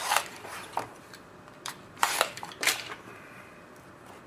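Cardboard trading card box being opened and handled: about four short scrapes and rustles within the first three seconds, the loudest about two and a half seconds in.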